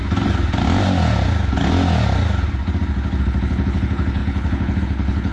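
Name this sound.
motorcycle engine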